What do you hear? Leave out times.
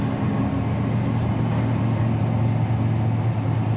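355 cubic-inch small-block Chevy V8 race engine, with a flat-tappet solid cam and 14:1 compression, running on an engine dyno after a full-throttle pull.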